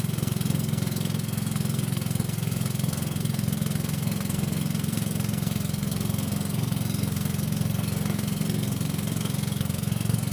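Small engine of a motorized outrigger canoe (bangka) running steadily underway, a loud, even, rapid low chugging with a constant hiss over it.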